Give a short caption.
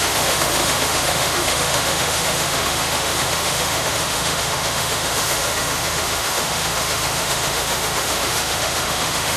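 Diesel engine of a mini crawler rice combine harvester running steadily as the machine cuts and threshes rice, its low engine hum under an even mechanical rushing noise.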